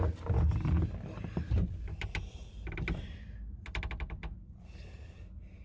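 A few dull thumps, then a round door knob being handled and turned, with runs of quick metallic clicks and rattles.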